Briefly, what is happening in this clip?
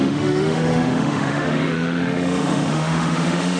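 Supermoto motorcycle engines racing, revving hard. Their pitch climbs and drops again and again as the bikes accelerate and brake through the turns.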